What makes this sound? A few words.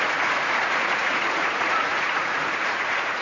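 audience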